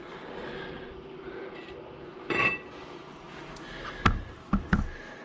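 Metal clinks and knocks from taking off a rear brake caliper and its bolts. There is a short clink with a faint ring about two and a half seconds in, then three sharp knocks near the end.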